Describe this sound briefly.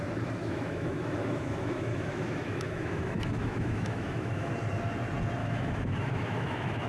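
Boeing 777's twin turbofan engines on final approach.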